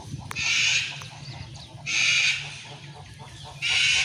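An animal's harsh rasping call, repeated three times about a second and a half apart, with faint chirps between.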